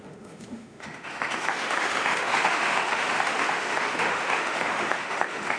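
Audience applauding at the end of a talk. The clapping swells about a second in and tapers off near the end.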